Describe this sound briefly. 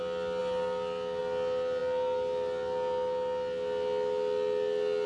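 Federal Signal Thunderbolt 1000T dual-tone rotating siren sounding a steady alert: two sustained notes close in pitch sound together as a chord.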